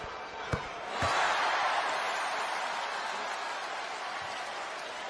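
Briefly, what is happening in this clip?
Basketball arena crowd noise.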